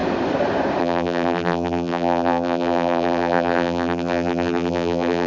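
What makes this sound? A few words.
train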